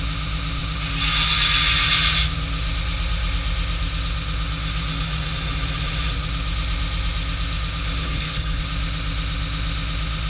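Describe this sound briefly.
A 2x72 belt grinder runs steadily while a small metal bracket is pressed against the belt again and again, each pass a short burst of grinding.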